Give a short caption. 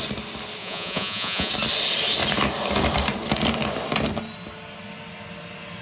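Vacuum cleaner running with a narrow crevice nozzle over carpet, sucking up foil confetti and shredded tissue paper with frequent crackles and rattles over its steady hiss and hum.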